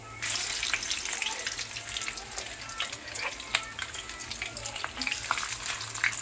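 Tuna and potato kabab patties frying in hot oil in a pan, a dense sizzle full of small crackles and pops as more patties are laid into the oil. The sizzle jumps suddenly louder about half a second in.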